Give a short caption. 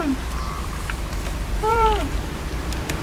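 Baby macaque giving two short, plaintive coo cries: the first slides down in pitch.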